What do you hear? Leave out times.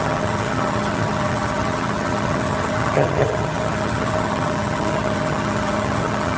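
A steady machine-like hum holding one constant pitch, like a motor or engine running nearby.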